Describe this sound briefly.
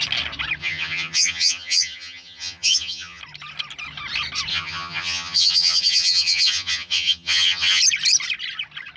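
Peach-faced lovebirds chattering and chirping without pause, high-pitched.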